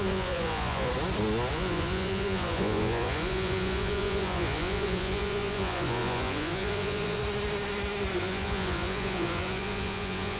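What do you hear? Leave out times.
Suzuki RM125 dirt bike's 125 cc two-stroke single-cylinder engine revving up and down several times.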